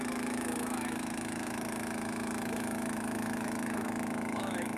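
Lawnmower engine of a small home-built boat, driving an outboard lower unit, running as a steady, even drone while the boat planes.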